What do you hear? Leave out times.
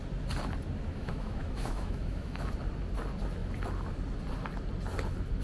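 Footsteps on a gravel path with a steady low rumble underneath and faint distant voices.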